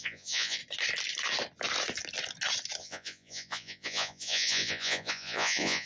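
Thin clear plastic packaging crinkling and rustling in irregular bursts as it is handled and pulled open by hand.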